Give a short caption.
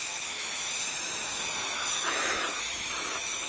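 Gas torch flame hissing steadily as it heats a soldering copper, swelling briefly several times.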